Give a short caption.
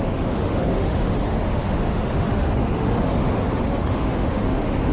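Steady street noise of traffic on a busy multi-lane road, with wind on the microphone.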